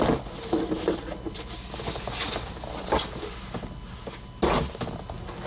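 Shrink-wrapped cardboard trading-card hobby boxes being lifted out of their shipping case and set down on a table: a few knocks, the loudest about four and a half seconds in, with light handling rustle between.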